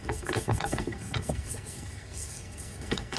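Collapsible M4-style stock sliding along an AR-15's oiled buffer tube: a sharp scrape just after the start, then a string of clicks and plastic-on-metal rubbing as it is moved back.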